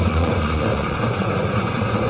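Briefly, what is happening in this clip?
Model train running along the track, a steady rolling rumble and motor hum picked up up close from a car in the train and muffled by the camera's waterproof case.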